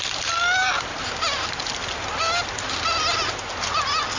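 Infant long-tailed macaque crying: a string of high, wavering whimpering calls, one longer call about half a second in followed by several shorter, quavering ones, crying for attention.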